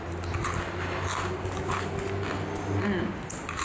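Seaweed rice crackers (senbei) being bitten and chewed, a string of short, crisp crunches.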